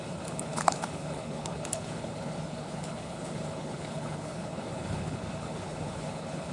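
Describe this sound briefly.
Steady low mechanical hum.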